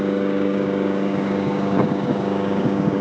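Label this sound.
lawn mower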